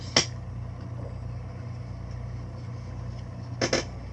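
Steady low electrical hum, with three short clicks or taps as the soldering iron and circuit board are handled: one near the start and two near the end.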